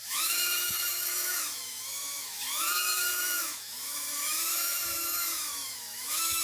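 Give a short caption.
Small brushless motors and propellers of a palm-size FPV quadcopter whining in flight.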